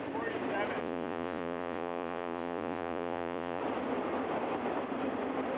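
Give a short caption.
Freight train cars rolling past.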